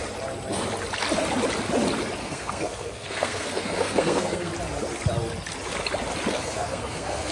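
Water splashing and sloshing as a swimmer swims breaststroke, with irregular louder splashes as the arms and kick break the surface.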